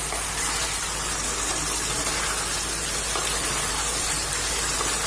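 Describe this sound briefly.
Beef roast sizzling steadily in a nonstick kadai as its gravy cooks down and thickens, with a few light scrapes of a wooden spatula stirring it.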